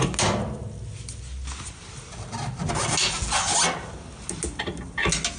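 Hand-handling noises on a dryer's sheet-metal cabinet: scraping and several sharp metallic clicks as a coiled door spring is pulled down and unhooked from the frame, with a run of small clicks near the end.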